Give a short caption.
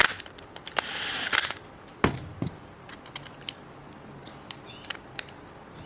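Small metal clicks and taps as screws are set into the gearbox housing by hand.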